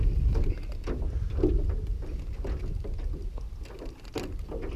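Low wind rumble on the microphone, heaviest in the first two seconds and then easing, over water lapping against a small boat's hull, with scattered light knocks and clicks.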